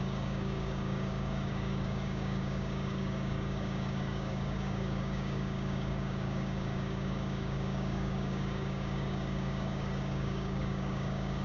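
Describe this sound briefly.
A bulldozer's diesel engine running steadily at a constant speed.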